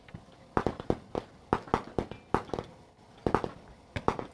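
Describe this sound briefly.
Gunshots from other shooters on a busy rifle range: a dozen or so sharp cracks at irregular intervals, some in quick pairs.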